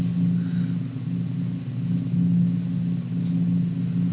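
A steady low electrical hum, with a few faint, brief scratches of a thin felt-tip marker drawing short lines on paper.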